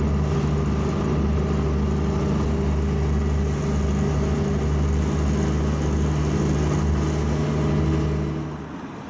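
A motor engine running at a steady speed, a low even drone. It drops away about eight and a half seconds in, leaving a quieter hiss.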